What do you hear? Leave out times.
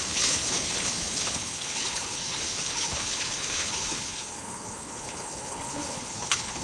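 A steady, high-pitched chorus of insects buzzing.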